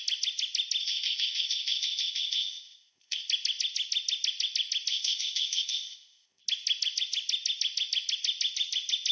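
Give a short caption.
Ciblek kristal (bar-winged prinia) singing.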